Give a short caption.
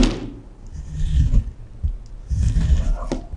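Metal knife digging and scraping through a bowl of packed, crumbly pink powder, the chunks breaking apart in a series of crunches.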